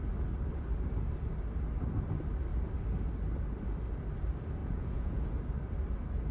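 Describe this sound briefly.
A car driving on a city road.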